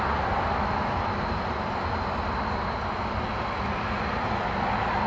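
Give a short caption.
A small forge running with a steady rushing noise that swells and eases slowly, while a heated steel rod is twisted in a bench vise with locking pliers.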